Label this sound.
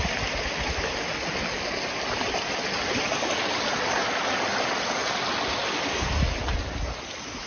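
rushing noise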